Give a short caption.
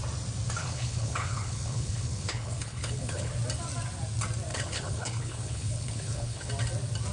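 Salmon, shrimp, chicken and beef frying with a steady sizzle on a steel teppanyaki griddle. Metal spatulas scrape and clink against the plate in many short, irregular strikes, over a steady low hum.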